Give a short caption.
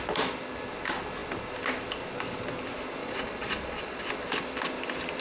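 Irregular clicks and light taps of hand tools and small parts being handled during motorcycle wiring work, a few sharper knocks among them.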